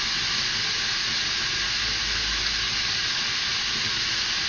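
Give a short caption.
A steady, even hiss that does not change at all.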